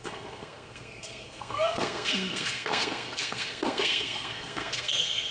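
Tennis rally: three sharp racquet strikes on the ball, a little under a second apart, with short high shoe squeaks on the court between them.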